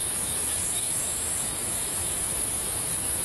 桃米里, 埔里鎮, Taiwan - In the woods
Bird sounds, In the woods, Cicadas sound
Zoom H2n MS+XY
Puli Township, Nantou County, Taiwan, 7 June